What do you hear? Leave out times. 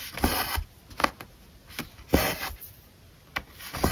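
Hand cross stitching.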